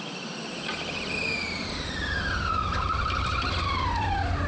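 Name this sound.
RC car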